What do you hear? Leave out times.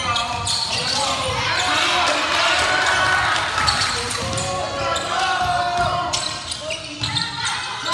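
Basketball game sound in a gym: a ball dribbling on the hardwood floor, with voices calling out across the court.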